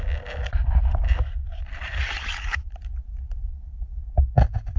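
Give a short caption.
Close-up scraping, rustling and clicking of gear being handled right at the microphone, under a constant low rumble of handling noise.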